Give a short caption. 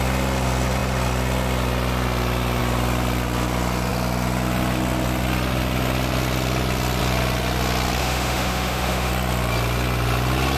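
New Holland 3630 Turbo Super tractor's three-cylinder diesel engine running hard under heavy load, with its rear wheels digging into loose soil against a buried rear implement.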